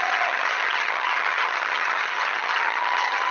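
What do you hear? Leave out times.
Audience applauding.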